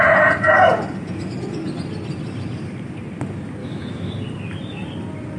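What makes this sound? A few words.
rooster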